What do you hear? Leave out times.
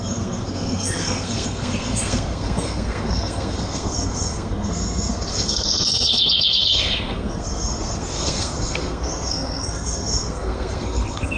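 Birds calling outdoors: scattered high chirps throughout.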